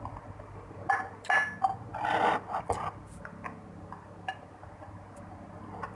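Plastic spoon knocking twice against a ceramic plate, the second knock leaving a short ring. This is followed by about a second of scraping and a few lighter taps as noodles are scooped from the plate.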